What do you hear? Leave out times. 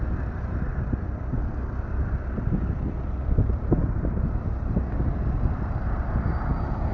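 Steady low rumble of a vehicle driving along the road, with wind noise and occasional knocks.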